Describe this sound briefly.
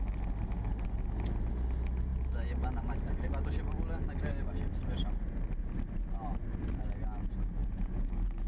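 Steady engine and road noise inside a small car driving on a city road, with a voice heard on and off over it.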